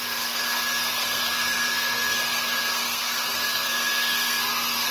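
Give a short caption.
Blow dryer running steadily, a constant airflow hiss with a fixed motor whine, drying a Persian cat's fur after its bath.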